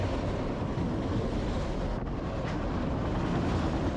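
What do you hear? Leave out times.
Freight train of autorack cars rolling past close by: a steady, loud rumble and clatter of steel wheels on the rails.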